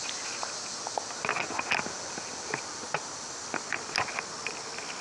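Steady high-pitched chorus of insects, with scattered sharp clicks and taps on top, the loudest about one and a half and four seconds in.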